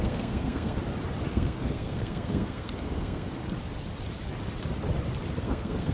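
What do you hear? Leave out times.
Steady rain with two rolls of thunder.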